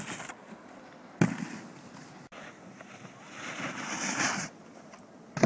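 Snowboard edges scraping and hissing over packed snow, with a longer, louder scrape in the middle and two sharp knocks, one about one and a half seconds in and one near the end.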